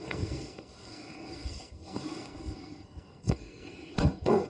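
Hand strikes of a percussive shoulder massage: a single slap, then two louder slaps in quick succession near the end.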